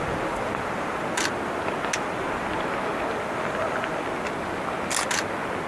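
Distant fireworks: about five sharp bangs and cracks from ground fountains and small shells, scattered over a steady background hiss, with two bangs close together about five seconds in.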